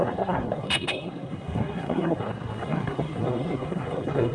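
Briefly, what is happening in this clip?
Motor vehicle travelling on a road, a steady engine and road rumble, with short horn toots.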